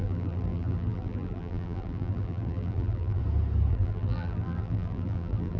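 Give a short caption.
Steady low engine rumble of a large motor yacht passing close, with the wash of its bow wave and wake.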